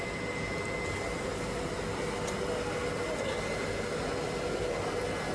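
Steady drone of a moving passenger cabin: a low, even rumble with a faint constant hum on top.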